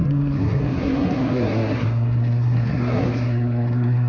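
A drag car's engine idling at the start line, revved up twice: the first rev, about half a second in, climbs and holds for over a second before dropping back, and a shorter rev follows shortly after.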